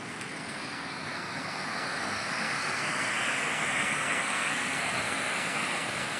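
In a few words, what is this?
weir water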